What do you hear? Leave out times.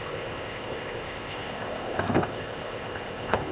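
Steady rush of a shallow rocky stream.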